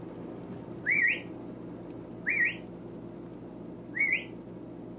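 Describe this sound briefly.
A person whistling, most likely to the puppies. There are three held notes, the third with a fast warble.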